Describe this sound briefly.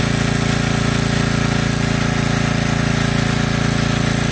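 Portable generator engine running steadily under a load of about 700 watts from the power supply feeding a grid-tie inverter.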